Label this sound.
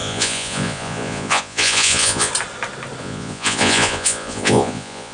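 handling noise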